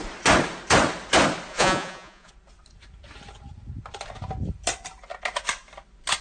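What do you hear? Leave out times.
UTAS XTR-12 gas-operated semi-automatic 12-gauge shotgun fired rapidly, in four strings of about five or six shots each. Softer clanks and clicks come between the strings as magazines are changed.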